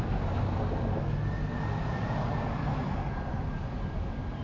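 City road traffic going by close at hand, a steady rumble of engines and tyres, with a faint high whine near the middle.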